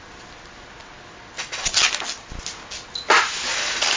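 Plastic comic-book sleeves crinkling and rustling as bagged comics are handled and swapped by hand. A few sharp clicks come about two seconds in, then a longer rustle starts with a snap about three seconds in.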